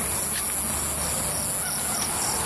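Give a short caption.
Night insects chirping steadily outdoors: a high continuous trill with a lower, rapidly pulsing chirp beneath it, over a low rumble.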